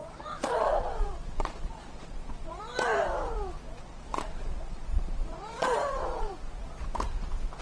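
Tennis rally: six sharp racket-on-ball strikes, roughly one every one and a half seconds, alternating between louder near hits and fainter far ones. The near player's drawn-out grunt, falling in pitch, comes with each of her three hits.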